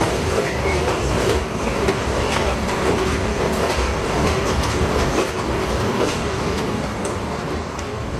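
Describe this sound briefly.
R42 subway car running on elevated track, its wheels clattering steadily over the rail joints with a constant hum underneath.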